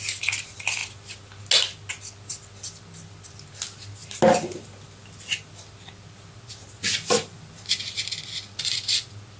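Hands handling a glue stick and folded coloured paper: scattered small clicks and rustles, with one sharp knock about four seconds in as the glue stick is set down on the table. Near the end comes a short rustling as the accordion-folded paper is pressed onto the card.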